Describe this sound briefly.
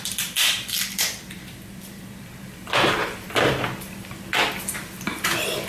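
Wet cracking and clicking of a cooked king crab leg's shell and meat being pulled apart by hand.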